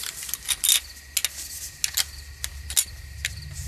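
Small plastic parts of a toy eye model handled with tweezers and fitted together: light clicks and taps, a quick cluster about a second in and a sharp click at about three seconds.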